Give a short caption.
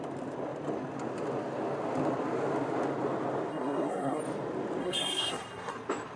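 Snowplow vehicles on a cone course. First a pickup plow truck.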